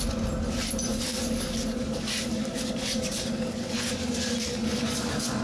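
A deep boom dying away in the first moment, then a low steady hum with scattered sharp clicks and crackles at irregular intervals.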